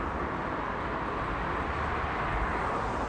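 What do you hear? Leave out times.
City street traffic.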